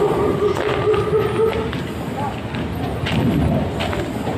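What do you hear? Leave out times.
Indistinct voices talking off and on, with scattered sharp clicks and knocks from a handheld phone being carried along a path.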